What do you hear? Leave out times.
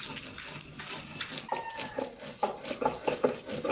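Stone mano rubbed back and forth over a stone metate, grinding boiled chile cascabel and tomato into a wet paste: a wet, gritty stone-on-stone scraping in quick repeated strokes, with a few sharp knocks of the mano against the stone.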